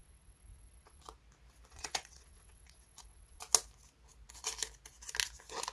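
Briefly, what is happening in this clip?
Crinkling and rustling of die-cut flower stickers and paper handled by hand.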